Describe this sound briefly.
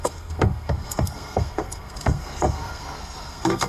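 A dozen or so irregular, sharp metal knocks and clicks as the old steering cable's end is worked back and forth and pulled out of the outboard's tilt tube, metal knocking against metal.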